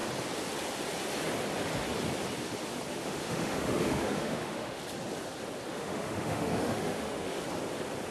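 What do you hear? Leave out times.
Wind blowing across the microphone over a choppy sea, with waves rushing and splashing against the boat.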